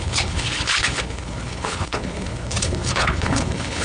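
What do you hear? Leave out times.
Papers rustling and being handled, in short scattered rustles and clicks over a steady low hum.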